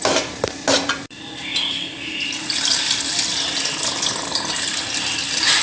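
Jaggery syrup poured through a steel strainer into a pot of jackfruit puree, a steady liquid trickle and splash. It is preceded by a few sharp knocks of a steel spoon against the aluminium pot.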